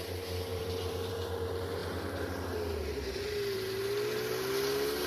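An engine or motor running steadily with a droning hum, its pitch dipping and settling slightly lower about three seconds in.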